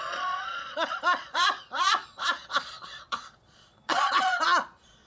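A woman's coughing fit: a strained, breathy gasp, then a run of short voiced coughs about three a second, and after a brief lull a second burst of coughs.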